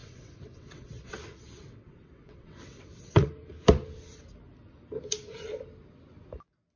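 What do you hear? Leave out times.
Food sizzling and crackling in a hot frying pan.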